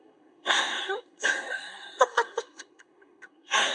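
A woman laughing breathily in a few short, airy bursts, with a quick sharp breath near the end.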